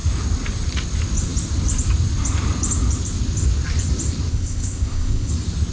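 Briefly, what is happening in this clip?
Small birds chirping in many short, high notes over a steady low rumble, with a few soft rustles.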